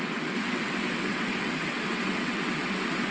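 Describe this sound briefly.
Steady rushing of river water, an even, unbroken noise with no separate events in it.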